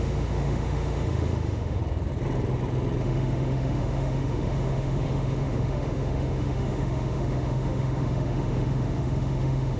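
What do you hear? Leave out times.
ATV engine running steadily, with a constant low hum and a hiss over it.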